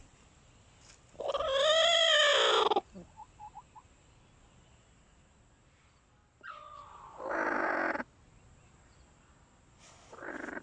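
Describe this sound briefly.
Chickens calling.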